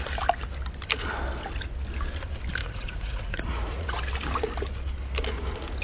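Wet gravel concentrates being tipped and worked in water in a bucket: water trickling and pouring, with scattered small clicks of stones.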